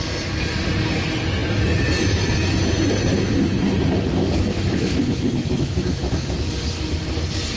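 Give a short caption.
BNSF coal train's loaded-freight gondola cars rolling past close by.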